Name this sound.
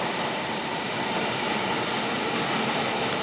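train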